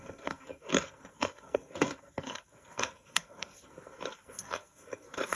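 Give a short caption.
Crisp baked starch chunks crunched and chewed, a dense run of crackling crunches, with a plastic spoon scraping through the powdery chunks in a plastic tub.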